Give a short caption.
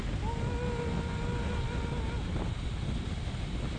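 Wind buffeting the microphone of a bike-mounted camera while riding at speed, a heavy, steady rumble.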